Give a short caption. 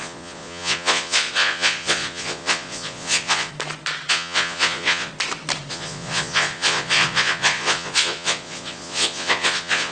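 A deck of tarot cards being shuffled hand to hand: quick, irregular clicks and slaps of cards falling against each other.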